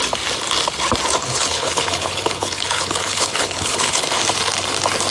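Garlic cloves being rubbed across the metal blade of a handheld box slicer: a steady crisp rasping with many small clicks as the slices fall into the box, and one sharper click about half a second in.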